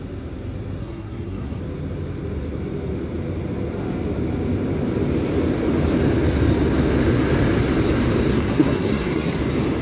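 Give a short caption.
Alsthom diesel-electric locomotive hauling a passenger train into the station.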